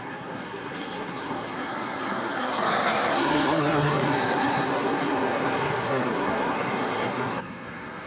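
Road traffic noise: a passing vehicle swells in from about a second in, is loudest around three seconds, then the noise drops away abruptly near the end.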